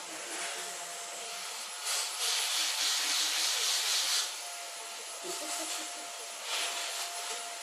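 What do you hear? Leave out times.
Vacuum cleaner running, its brush nozzle drawn over a cat's loose fur: a steady motor whine under a rushing hiss of suction.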